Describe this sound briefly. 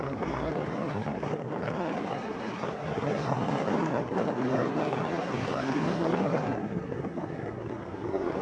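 Wind rushing over the microphone and skis hissing and scraping on packed snow during a downhill run. The noise swells and eases several times as the skier turns.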